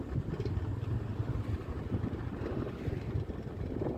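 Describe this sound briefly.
Wind buffeting the microphone on a moving motor scooter, a steady low, rough rush of wind and road noise.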